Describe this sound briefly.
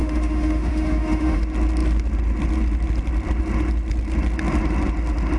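Wind buffeting the microphone with a heavy low rumble as a mountain bike descends an asphalt road at speed. The tyres hum steadily on the road surface.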